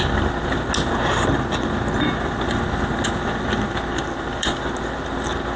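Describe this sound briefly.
Close-up eating sounds: chewing and mouth smacks while fingers pick at crispy fried tilapia and rice. These come through as many small sharp clicks and crackles, spaced irregularly.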